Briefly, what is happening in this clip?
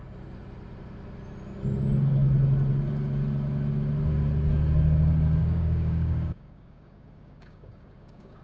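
Semi truck's diesel engine heard from inside the cab while driving.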